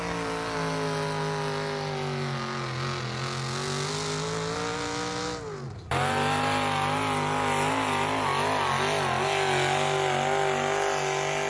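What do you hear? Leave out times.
Vehicle engine running at a steady speed, its pitch wavering and at one point sagging and climbing again.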